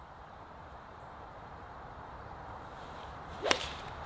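A golf iron strikes a ball off the tee: one sharp crack near the end, over a steady low rumble.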